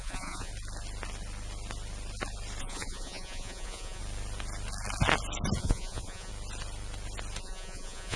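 A steady low hum under a faint hiss, with a short cluster of two or three knocks a little past the middle.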